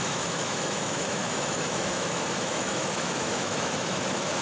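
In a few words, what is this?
jet engine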